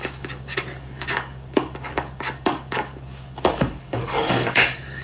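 Scattered light clicks, taps and rustling from hands handling a small cardboard kit box, with a longer rustle about three and a half to four and a half seconds in.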